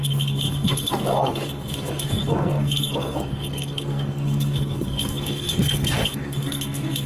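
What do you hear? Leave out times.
An Australian Terrier and larger dogs play-fighting, with a few short barks and a steady high jingling.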